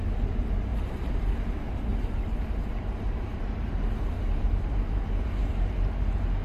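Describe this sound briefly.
Steady low engine rumble with wind buffeting the microphone, heard from a boat running on the water.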